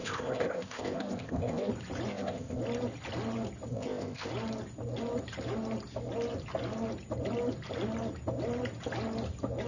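Consul CWE13AB 13 kg top-load washing machine agitating a tub of water and clothes. The drive whines with each back-and-forth stroke of the agitator, roughly two strokes a second, over a steady low hum and the slosh of water.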